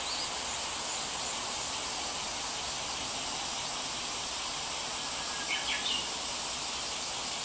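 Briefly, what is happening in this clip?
Steady background hiss with a few short, high bird chirps.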